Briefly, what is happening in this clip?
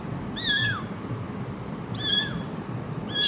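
Kittens mewing.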